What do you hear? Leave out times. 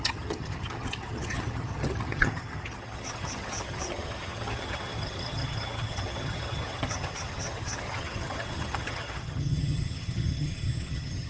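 Night insects chirping in the dark.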